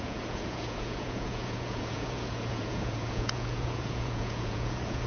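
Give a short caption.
Steady rushing of a mountain river flowing over a stony bed, with a few faint clicks scattered through it.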